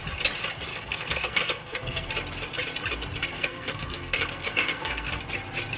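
Wire whisk beating in a stainless steel mixing bowl: a rapid, steady run of metal clicks and scrapes. Oil is being drizzled in slowly as it whisks, emulsifying a vinaigrette.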